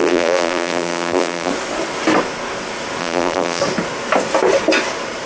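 Plastic toy dinosaurs being handled and moved about on wooden shelves: scattered light clicks and knocks, the loudest cluster near the end.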